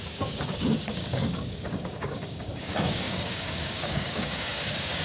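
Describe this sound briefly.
Peckett saddle-tank steam locomotive venting steam.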